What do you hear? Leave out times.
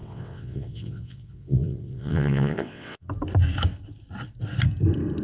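Muffled underwater noise picked up by a camera held below the surface: a low rumble of water moving and sloshing as the diver swims.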